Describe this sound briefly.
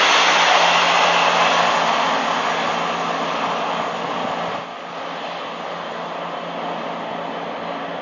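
Class 158 diesel multiple unit running past close by, a steady engine hum under rolling wheel and rail noise.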